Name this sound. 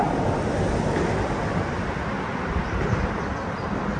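road traffic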